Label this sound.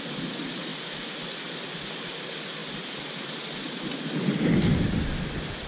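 river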